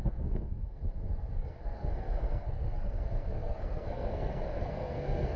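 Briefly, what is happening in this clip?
Budapest tram running along the track, heard from inside the car: a steady low rumble with frequent short knocks from the wheels on the rails.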